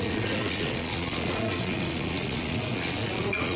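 Wagyu beef and fat sizzling on a hot steel teppanyaki griddle, with the chef's knife and carving fork scraping against the plate. One sharper metal clink comes near the end.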